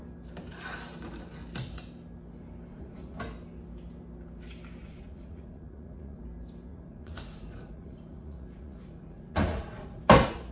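Kitchen handling noises: scattered light clicks and knocks, then two sharp knocks close together about nine and a half seconds in, over a steady low hum.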